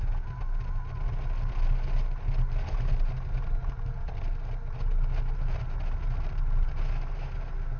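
Wind rumbling on the microphone of a Honda Gold Wing motorcycle at road speed, low and gusty, rising and falling throughout, with the bike's engine and road noise faint underneath.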